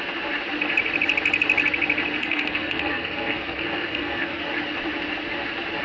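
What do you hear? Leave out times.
Metal lathe running steadily with its motor and gear whine as the chuck spins.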